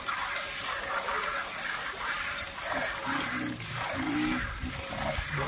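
Desi cow being milked by hand: milk squirting into a steel bucket. A low pitched sound joins in the second half.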